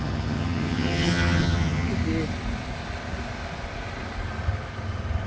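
A road vehicle passing close by, its engine and tyre noise swelling to a peak about one and a half seconds in and then fading. Steady engine rumble from traffic continues underneath.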